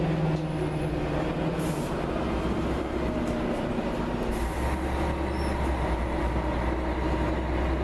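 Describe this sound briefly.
Scania DSC11 11-litre six-cylinder turbo diesel bus engine running under way, heard from inside the bus cabin over road rumble. The deep low rumble drops away and comes back a few times as the bus drives.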